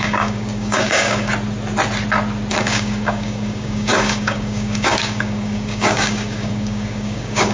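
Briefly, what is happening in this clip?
Kitchen knife slicing scent leaves on a plastic cutting board.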